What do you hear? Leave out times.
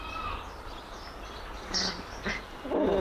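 Puppies whining faintly.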